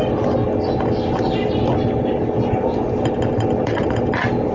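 Table knife spreading pâté onto a baguette: soft scraping and small clicks, with a sharper click about four and a half seconds in, over a faint steady hum.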